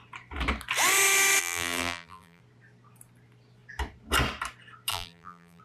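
Power drill driving a screw for about a second and a half, its motor spinning up to a steady whine and then stopping. A few sharp clicks and knocks follow a couple of seconds later.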